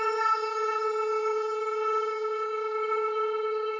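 One long, steady blown note of a conch shell (shankh), sounded as the call that opens an aarti, held at one pitch with a faint high shimmer above it.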